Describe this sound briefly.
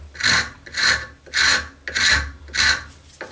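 Hand saw cutting across a wooden handle blank in quick, steady strokes, in two runs with a short break between.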